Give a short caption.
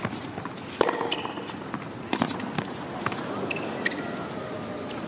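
Tennis arena crowd murmuring between points.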